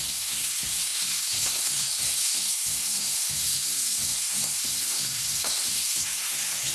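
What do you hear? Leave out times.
Sliced pork belly frying on a hot griddle pan over a portable gas burner.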